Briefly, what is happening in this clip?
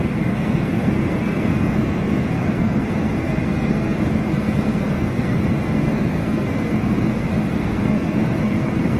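Steady cabin noise of a Boeing 737 airliner on descent, the jet engines and rushing airflow heard from inside the cabin, with a faint steady whine above it.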